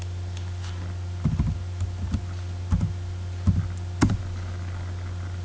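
Computer keyboard keystrokes in short irregular runs, with a few light clicks, over a steady low hum.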